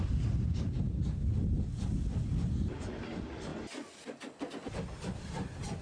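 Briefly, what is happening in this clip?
Steam locomotive working under load, its exhaust chuffing in a regular rhythm with a hiss of escaping steam.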